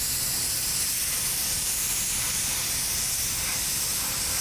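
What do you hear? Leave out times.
Iwata airbrush spraying paint.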